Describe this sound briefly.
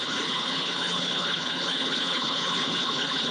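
Amtrak passenger cars rolling past at speed.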